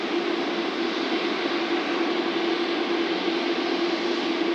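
Boeing 747-8F freighter's four GEnx-2B turbofan engines at low taxi thrust, a steady rushing noise with a steady droning tone underneath.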